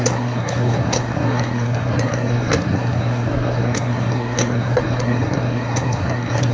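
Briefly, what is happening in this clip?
A person chewing food close to the microphone, with irregular wet mouth clicks and lip smacks, over a steady low hum.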